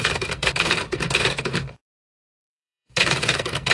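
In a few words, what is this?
typewriter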